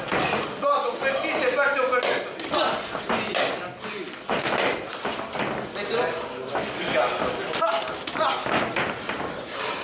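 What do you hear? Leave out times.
Gloved punches landing in a boxing bout: several sharp smacks at irregular moments, under shouting voices.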